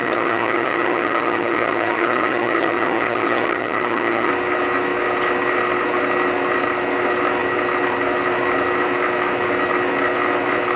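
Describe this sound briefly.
Shellac being brushed onto a slowly turning, thread-wrapped handle on a small lathe, with light scattered clicks.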